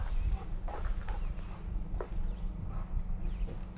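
Footsteps on a dirt path, with a few faint knocks and scuffs over a steady low rumble.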